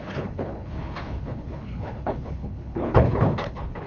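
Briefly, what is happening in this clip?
Scattered knocks and clicks of hands working at a car's plastic front slam panel.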